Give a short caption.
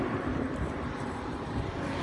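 A motor vehicle passing on the road.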